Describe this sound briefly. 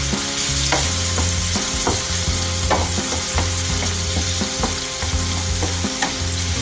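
Diced onion sizzling in hot oil in a nonstick frying pan while a wooden spatula stirs it, the spatula scraping and clicking against the pan.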